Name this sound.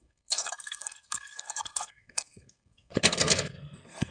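cookware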